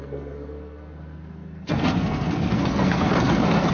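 A vehicle engine running steadily at low revs. About two seconds in, this gives way abruptly to louder tyre and road noise of a vehicle driving on a gravel road.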